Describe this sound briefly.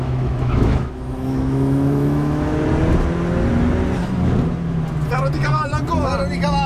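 Dallara Stradale's turbocharged 2.3-litre four-cylinder engine heard from inside the cabin, pulling hard on track.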